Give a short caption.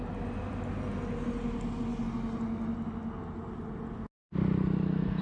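Highway traffic going by: a steady drone of truck and motorbike engines with tyre noise on the road.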